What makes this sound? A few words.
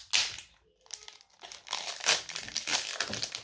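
booster pack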